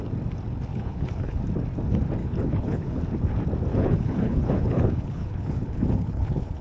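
Wind buffeting the microphone while a mountain bike is being ridden, a rough, fluctuating rush that is heaviest in the low end.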